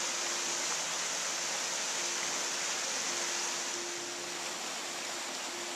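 Small rocky brook rushing and splashing over boulders: a steady, loud hiss of fast-running water.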